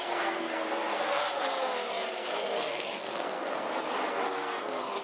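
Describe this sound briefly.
A field of late model stock car V8 engines racing on an oval track, loud throughout. The engine notes swell and sweep up and down in pitch over and over as the pack comes around and passes.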